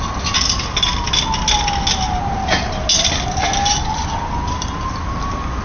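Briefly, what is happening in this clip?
A siren wailing faintly.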